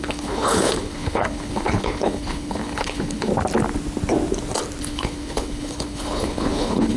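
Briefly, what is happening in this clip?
Close-miked chewing and biting of a chocolate-glazed curd snack (glazed syrok): wet mouth sounds and many small clicks.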